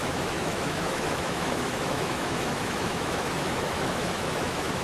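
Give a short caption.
A steady, even rushing noise, like pink noise, with no tune, beat or change in level. It is the audio bed of a subliminal track.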